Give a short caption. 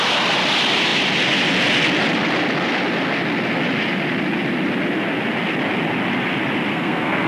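Several Hawker Sea Hawk jet fighters' Rolls-Royce Nene turbojets running at high power as the formation moves off.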